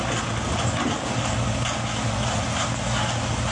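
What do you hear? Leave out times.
Hitachi crawler excavator's diesel engine running steadily as the machine pushes its arm against an oil palm trunk.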